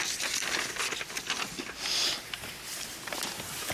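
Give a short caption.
Camera handling noise.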